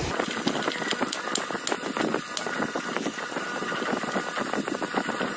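Screwdriver turning small steel screws into an aluminium heatsink: fine ticking and scraping of metal on metal, with a few sharp clicks between about one and two and a half seconds in.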